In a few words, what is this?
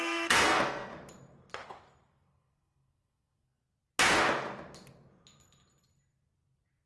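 pistol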